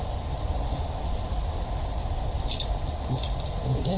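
Two short, sharp clicks, one a little before three seconds in and one about half a second later, from a multi-bit screwdriver being handled, over a steady low background hum.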